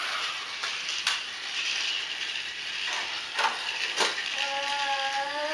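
Battery-powered Trackmaster Thomas toy engine running along its plastic track, a steady gear-motor whir and rattle with a few sharp clicks. Near the end a short pitched hum sounds over it.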